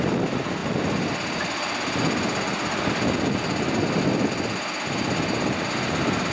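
WAP-5 three-phase electric locomotive standing just after start-up with its auxiliary machinery running. It makes a continuous rushing hum whose low rumble swells and eases several times.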